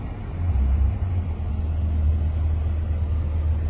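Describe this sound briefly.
Car heard from inside its cabin, a steady low rumble as it sits idling.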